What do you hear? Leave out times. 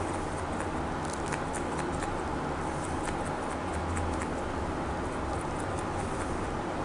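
Thinning scissors snipping the tips of combed-up hair, in a run of quick, light metallic snips with short pauses between groups, to thin out a blocky patch of bleached colour. A steady low hum lies under the snips.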